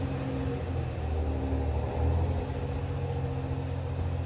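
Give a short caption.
Diesel engine of a JR West DEC700 diesel-electric railcar running.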